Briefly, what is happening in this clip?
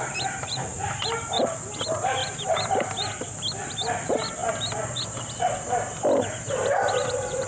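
Newly hatched chicks peeping rapidly in short high notes from under a broody hen, while the hen clucks low at the hand reaching under her. Sharp taps and rustling come from handling in the nest box.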